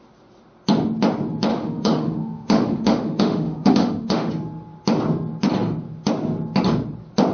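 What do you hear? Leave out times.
Aviation snips cutting slots into the edge of a sheet-steel patch panel, with pliers bending the tabs: scattered sharp metallic snips and clicks.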